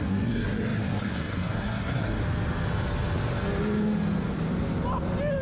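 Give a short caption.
Old two-stroke snowmobile engines running on a snow-packed trail, the pitch rising and falling with the throttle.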